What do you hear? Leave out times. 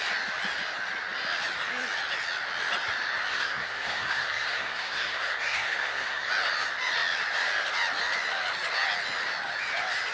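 Waterbird nesting colony: a dense, unbroken chorus of many birds calling over one another.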